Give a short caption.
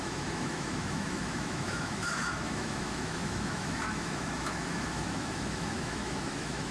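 Steady running noise of a French fries production line's machinery, potato conveyor and peeling machine, with a faint high steady whine.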